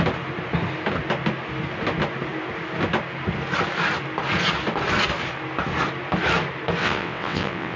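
Hands kneading and pressing a stiff lump of marshmallow fondant on a powdered-sugar-dusted tabletop, with a plastic scraper working the dough: irregular rubbing and scraping, with a soft knock now and then.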